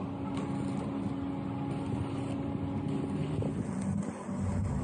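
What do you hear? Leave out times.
Metal-workshop noise.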